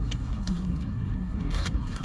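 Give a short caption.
Aluminium foil sandwich wrapper crinkling as it is handled, over a steady low hum inside a parked car.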